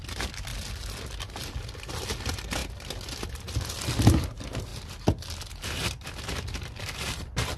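Packaging crinkling and tearing as a socket set is unwrapped and pulled from its box, with a few dull knocks around the middle; the crinkling dies down near the end.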